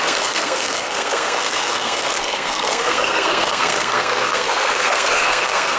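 Traxxas TRX-4 RC crawler's electric motor and geared drivetrain whining faintly while it tows two toy RC trucks. Their rubber tyres crunch and rustle over wood-chip mulch in a steady noisy hiss.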